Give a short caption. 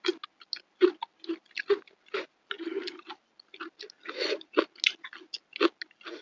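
Close-miked mouth chewing a handful of rice and bean sprouts with chili sambal: a quick, steady run of short, wet chewing clicks with a few brief pauses.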